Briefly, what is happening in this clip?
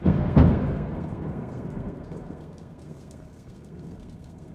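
Steady rain with thunder.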